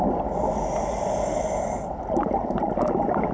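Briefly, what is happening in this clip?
Scuba diver breathing through a regulator underwater.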